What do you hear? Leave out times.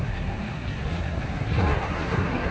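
Wind from the paraglider's flight rushing over the microphone: a steady low rumble with several louder gusts.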